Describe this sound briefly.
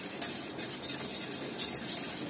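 A spoon stirring and scraping roasting flour for flour halva (un helvası) in a steel pot, with irregular scrapes and clinks against the pot.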